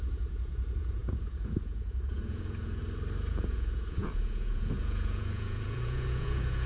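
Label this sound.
ATV engine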